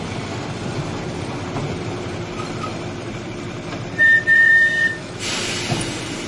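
Electric tram running along the track with a steady rumble. About three and a half seconds in, a tram whistle gives two toots: a short blip, then a longer steady note. A brief hiss follows.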